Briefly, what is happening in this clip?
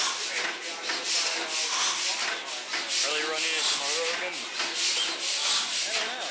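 600-horsepower Snow natural-gas compressor engine running, a loud, dense mechanical noise with a steady rhythmic beat from its valve gear and moving parts.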